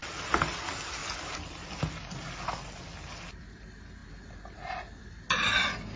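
Diced lamb liver sizzling as it fries in a pan, with a few sharp knocks from stirring. The sizzling cuts off abruptly about three and a half seconds in, leaving a quieter stretch with a short burst of noise near the end.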